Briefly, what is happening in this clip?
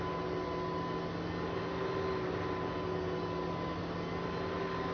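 Hoover Commercial C1125 upright vacuum switched on with a click.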